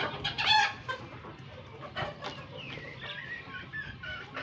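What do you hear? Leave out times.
A flock of chickens clucking and calling together, many short overlapping calls.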